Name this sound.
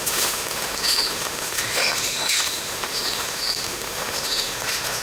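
outdoor ambience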